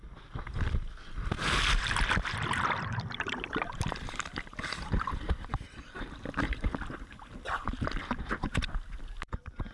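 Lake water splashing, sloshing and gurgling against a camera held at the water's surface by a swimmer, with a louder splash about one and a half seconds in and many short choppy slaps throughout.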